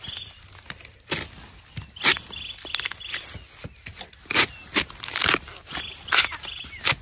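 Dry bamboo leaf litter and twigs crunching and crackling underfoot, about eight irregular sharp crackles, coming more often and louder in the second half.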